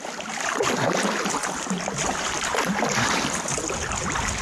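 Kayak paddle blades dipping into calm canal water, with irregular small splashes and drips as they stroke and lift out.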